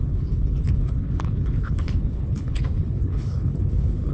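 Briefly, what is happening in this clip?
Wind rumbling on the microphone, with a few faint scattered clicks.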